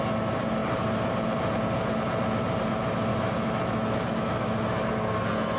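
EMD diesel-electric locomotive engine idling, a steady low run with a regular throb.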